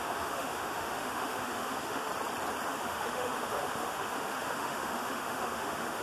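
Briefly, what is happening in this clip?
Shallow rocky stream running over stones: a steady rush of water.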